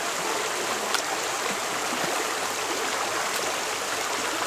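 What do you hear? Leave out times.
River water rushing steadily, a constant loud hiss of flowing current.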